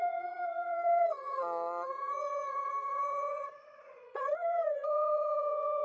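A man howling like a wolf in a high falsetto, holding long notes that step up and down in pitch, with a brief break for breath about four seconds in.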